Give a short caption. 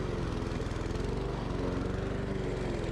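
Gas walk-behind push mower's small single-cylinder engine running steadily while cutting tall grass.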